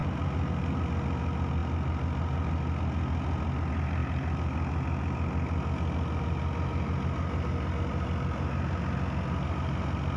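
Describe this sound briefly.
Massey Ferguson 240 tractor's three-cylinder diesel engine running steadily at constant speed, with thin steady whining tones above the engine note, as from the wheat thresher it drives.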